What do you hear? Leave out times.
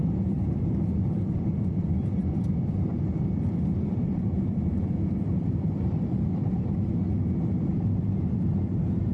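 Cabin noise of an Airbus jet airliner taxiing on the ground, heard from a window seat: a steady low rumble of engines and rolling wheels, with a faint steady whine.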